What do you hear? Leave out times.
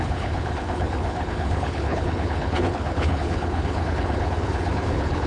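Front-loader tractor's engine running steadily while its forks turn a large birch log on the sawmill bed.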